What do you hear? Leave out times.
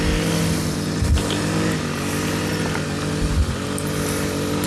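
A faint, steady low hum with several even tones stacked together.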